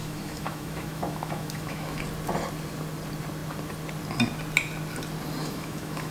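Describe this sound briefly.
Eating sounds: chewing and light clinks of a metal fork and knife against a ceramic plate.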